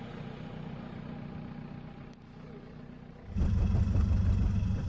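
An off-road 4x4's engine running steadily, then, about three and a half seconds in, a louder, lower engine sound from a Land Rover Discovery idling close by in a mud hole.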